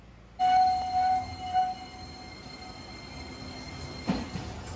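Iyotetsu 2100-series low-floor streetcar passing close by. A loud, steady ringing tone starts suddenly and fades over a couple of seconds, over the tram's running rumble. Two sharp clunks near the end come from the wheels on the track.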